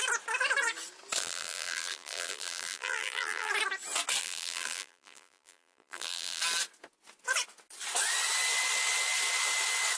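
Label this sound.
drill press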